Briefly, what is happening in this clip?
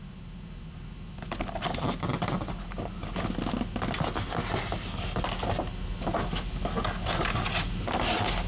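Packaging crinkling and rustling as it is handled, a dense run of irregular crackles.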